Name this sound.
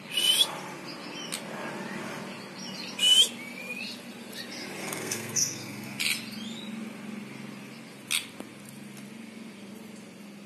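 white-rumped shama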